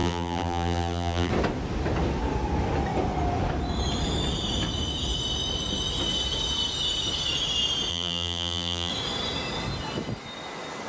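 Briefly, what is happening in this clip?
New York City subway train on the Brighton Line: heavy rumble with motor tones falling in pitch.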